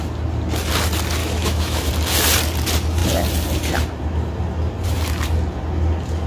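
Parcel packaging being torn open and handled, irregular rustling and crinkling with a louder rip about two and a half seconds in, over a steady low hum.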